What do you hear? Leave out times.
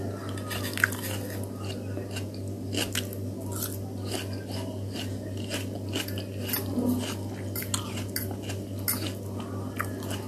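Close-up chewing of a crunchy salad of lettuce and apple, heard as scattered small crisp crunches and mouth clicks. Underneath runs a steady low hum.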